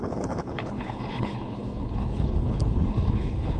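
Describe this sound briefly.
Motorboat running across the water.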